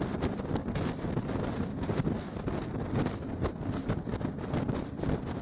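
Wind buffeting an open-air microphone at highway speed, with road and truck noise underneath. The noise is loud and gusty, with frequent short buffets.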